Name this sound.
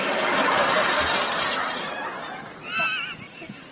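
laughter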